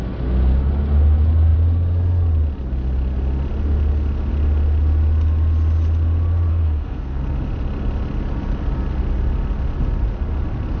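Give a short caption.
Car driving along a smooth road, heard from inside the cabin: a steady low rumble of road and engine noise that swells and eases a little as the car goes.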